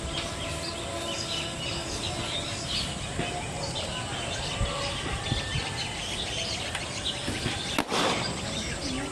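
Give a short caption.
Outdoor rural ambience with faint bird chirping, broken by two sharp clicks.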